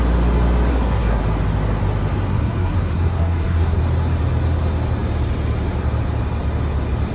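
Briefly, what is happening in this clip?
Light single-engine propeller airplane's piston engine heard from inside the cockpit, running at reduced power through the landing and rollout.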